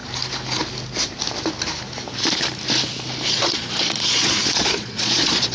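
Close handling noise from a cardboard pack of artillery firework shells: irregular rustling and scraping with scattered sharp taps and clicks as it is turned over and opened.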